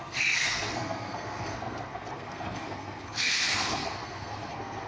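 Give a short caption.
Heavy truck's engine running steadily.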